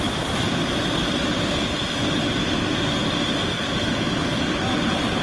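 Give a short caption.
Steady jet aircraft noise on an airfield ramp: a broad rumble with a thin, steady high-pitched whine over it, briefly interrupted by a couple of cuts.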